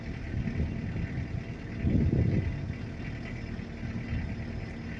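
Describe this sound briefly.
An engine idling steadily.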